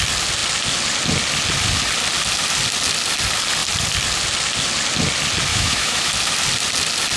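Steady, even hiss of background noise with no distinct events, like rain or distant running water.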